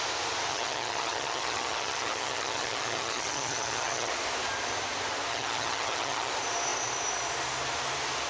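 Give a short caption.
Steady, loud roar of idling diesel fire engines and street traffic.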